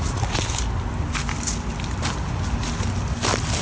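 Footsteps crunching on dry leaf litter and gravel at an uneven pace, with a louder crunch near the end.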